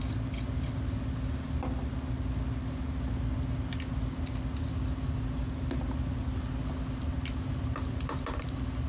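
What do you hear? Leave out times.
Small plastic alcohol ink bottles being capped and set down on a cutting mat.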